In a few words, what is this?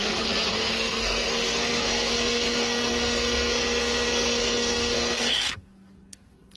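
blender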